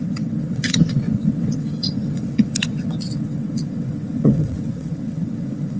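Steady low room hum, with a scatter of light clicks and taps in the first half and a single soft knock a little after halfway.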